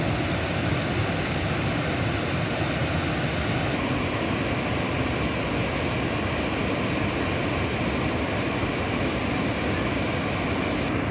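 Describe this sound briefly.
Steady rush of Burney Falls, a waterfall pouring into its plunge pool, an even wash of water noise with no breaks.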